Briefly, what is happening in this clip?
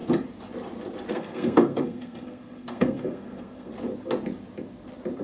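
Steel bar knocking and scraping against the jaws of a three-jaw lathe chuck as it is seated by hand, with the chuck key clicking and rattling as the jaws are closed on the bar. Irregular metallic knocks and short rattles.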